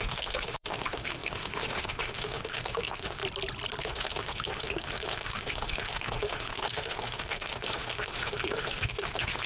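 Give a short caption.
Small homemade tabletop waterfall fountain: thin streams of water falling and trickling steadily into the water in its basin.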